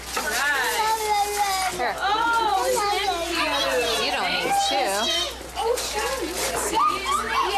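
Several young children's voices talking and exclaiming over one another, without a break, as an excited crowd of kids.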